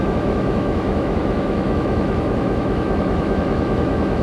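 Steady low rumble of a locomotive standing in a rail yard, with a faint steady hum over it.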